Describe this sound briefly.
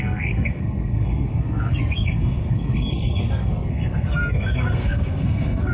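Birds chirping and calling in many short, quick notes over a steady low rumble.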